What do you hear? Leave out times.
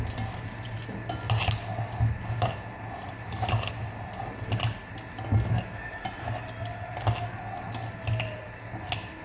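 Salad being tossed with metal tongs in a glass bowl: faint, irregular clicks of the tongs against the glass as the leaves are mixed.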